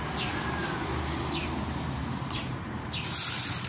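Small birds chirping now and then in short, high chirps over a low steady background hum, with one louder burst of rustling a little after three seconds in.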